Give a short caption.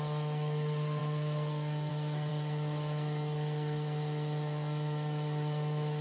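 Small rotary (Wankel) engine running steadily on a test stand: a loud, even buzz that holds a constant pitch.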